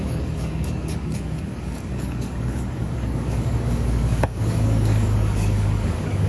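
Low, steady hum of a motor vehicle engine running close by, growing louder about two-thirds of the way in. Two sharp clicks stand out, one near the middle and one near the end.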